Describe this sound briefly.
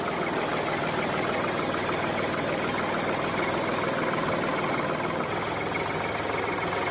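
Truck engine idling steadily.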